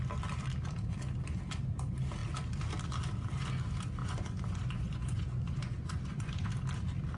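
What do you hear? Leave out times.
Brown origami paper crinkling and rustling in quick, irregular small clicks as hands fold and press a heavily pleated model, over a low steady hum.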